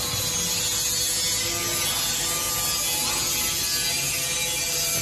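Butter sizzling as it melts in the hot pool at the bottom of an electric induction cooking mixer's stainless-steel kettle: a steady, even hiss, with a faint steady tone underneath.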